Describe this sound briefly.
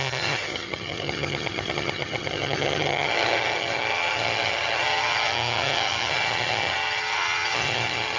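Two-stroke gas chainsaw cutting into a fallen tree trunk at full throttle. Several times its engine note drops and swoops back up as the throttle is eased off and opened again.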